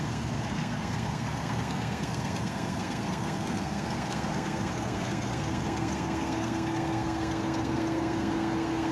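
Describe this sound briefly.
Bizon Z056 combine harvester running steadily under load while cutting grain, its diesel engine and threshing machinery making a dense, continuous mechanical noise.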